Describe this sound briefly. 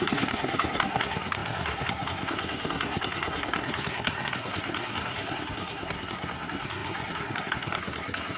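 Kubota RD65 single-cylinder diesel on a Quick Capung Metal hand tractor, running steadily with a rapid even chug while its rotary tiller works flooded paddy mud.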